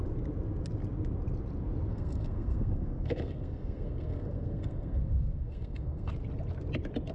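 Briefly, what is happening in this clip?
Mussel shells clicking and cracking in scattered sharp snaps as mussels are pulled by hand off a barnacle-crusted pylon. A steady low rumble runs underneath.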